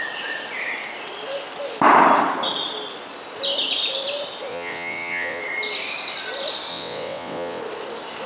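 Birds singing and chirping in woodland, several short phrases overlapping. About two seconds in, a single sharp knock, the loudest sound here, rings away over about half a second.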